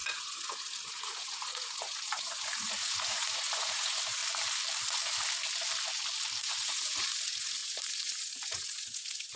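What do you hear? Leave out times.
Hot oil sizzling steadily in an aluminium kadai, with the occasional sharp clink and scrape of a metal spatula. First bottle gourd pieces fry.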